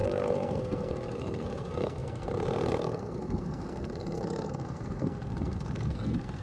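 Small racing boat engines running at high revs as the boats pass at speed: one engine's steady note dips slightly in pitch about a second in, and another engine is heard briefly around three seconds in. A dense low rumble of wind noise lies underneath.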